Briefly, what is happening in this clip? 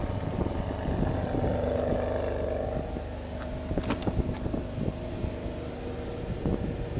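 Red Ferrari's engine idling steadily, with scattered knocks of the phone being handled.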